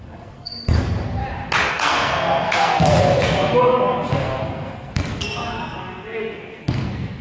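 A volleyball being struck again and again during a rally: several sharp smacks, each ringing out with a long echo in a large gymnasium. Players shout between the hits.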